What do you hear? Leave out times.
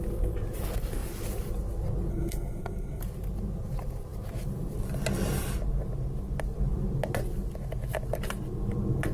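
Close-miked handling of painting materials: scattered small clicks and taps from a paint bottle and paintbrush on a sketchpad, with a couple of brief soft brush-on-paper scrapes.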